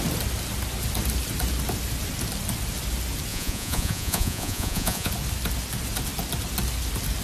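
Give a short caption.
Steady rain, with laptop keyboard typing: quick, irregular key clicks scattered throughout.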